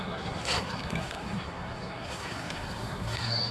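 Outdoor ambience with a steady low hum, faint thin high bird calls, and one short scuff or footstep about half a second in as a disc is thrown.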